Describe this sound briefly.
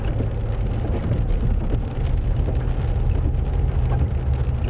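Land Rover Freelander 2 driving slowly on a wet road, heard from inside the cabin: a steady low engine and tyre rumble with a faint hum, and scattered light ticks.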